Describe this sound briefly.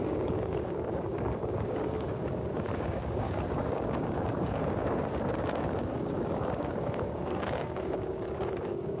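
Motorcycle engines running at cruising speed in a large group ride, heard from a moving bike with heavy wind noise on the microphone. The engine note slides up and down with the throttle.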